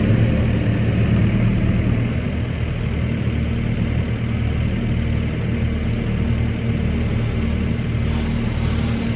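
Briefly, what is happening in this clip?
Skid steer loader engine running steadily as the machine drives, with a constant low hum and an even low pulsing.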